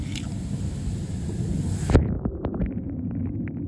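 Steady rush of churning pool water, then about halfway through a sharp splash as a small die-cast toy car drops in, after which the sound turns muffled and underwater, with scattered faint clicks.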